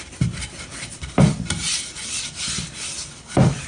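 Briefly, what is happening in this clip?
Hands rubbing and scraping inside a terracotta Roman clay baking dish, with irregular sharp knocks against the dish.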